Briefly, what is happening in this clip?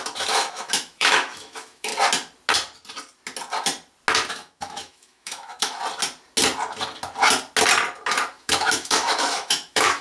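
Tech Deck fingerboard clacking on a hard countertop: many sharp irregular clicks and knocks as the tail pops and the board lands, with the light rattle of its tiny wheels rolling between them.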